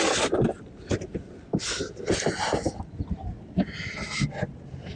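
Handling noise from moving a large folding solar panel and its case: several short rustling, hissy bursts mixed with light clicks and knocks.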